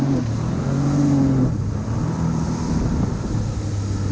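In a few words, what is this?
jet ski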